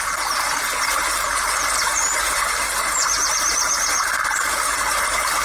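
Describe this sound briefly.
Nature ambience track: birds chirping and trilling over a steady trickle of running water.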